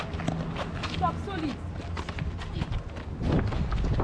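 Quick footsteps and sneaker scuffs on a hard concrete court with knocks of a football at the players' feet, and a few brief shouts from children.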